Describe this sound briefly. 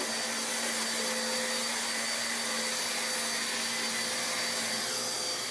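Dirt Devil Razor Pet upright vacuum running steadily as it is pushed over a hard plank floor: a constant motor hum and whine under a rushing airflow hiss.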